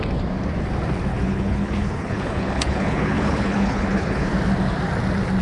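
Street traffic on a rain-wet road: a nearby vehicle engine running with a steady hum, over wind noise on the microphone. One sharp click about three seconds in.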